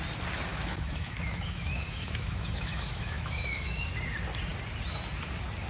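Birds chirping a few short calls over a steady hiss of rain, with a low rumble underneath.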